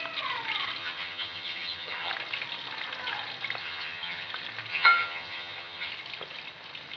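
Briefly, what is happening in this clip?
Chicken keema pakoras deep-frying in hot oil in a steel karahi: a steady crackling sizzle as a steel ladle turns them. A few sharp clinks of the ladle against the pan stand out.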